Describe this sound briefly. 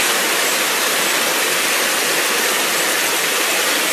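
Creek waterfall pouring steadily: a constant, even rush of falling water.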